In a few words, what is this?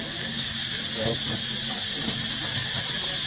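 insects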